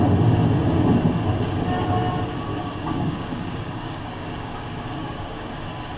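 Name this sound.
rumble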